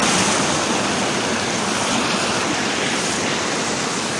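Stream water rushing over rocks in small rapids, a steady rush.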